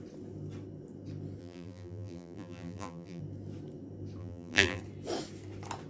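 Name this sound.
spoon and bowl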